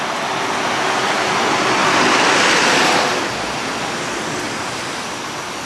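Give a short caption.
City street traffic: cars passing one after another on the avenue, their tyre and engine noise swelling and fading.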